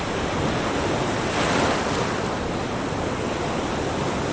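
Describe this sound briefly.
Ocean surf: waves breaking and washing in over a steady hiss of surf.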